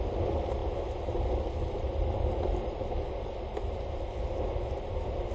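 Steady low rumble and hiss of rain and wind on an outdoor webcam's microphone, with no distinct events.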